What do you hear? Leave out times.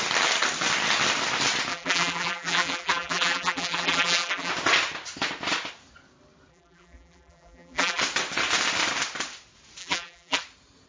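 Bubble wrap popping in rapid fire under the wheels of a roughly 300-pound electric wheelchair, a dense crackle like firecrackers or a machine gun. It comes in three long runs, each thinning to scattered single pops before it stops.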